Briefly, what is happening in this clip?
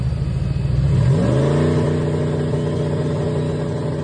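Turbocharged Ford-powered SN95 Mustang GT drag car at the starting line.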